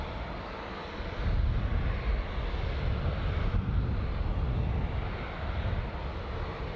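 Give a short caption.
Embraer Super Tucano's single turboprop engine (a Pratt & Whitney PT6) running at low power as the aircraft taxis, with a faint steady whine. Wind buffets the microphone with an uneven low rumble.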